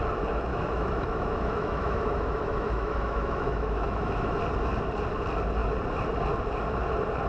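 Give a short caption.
Loud, steady wind noise buffeting the camera microphone of a bicycle moving fast downhill.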